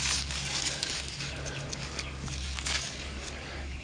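Pea vines and leaves rustling and crackling irregularly as a hand parts the foliage, over a steady low hum.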